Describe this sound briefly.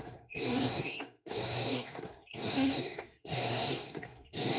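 Electrolux 12 kg top-loading washing machine agitating a load of clothes in water.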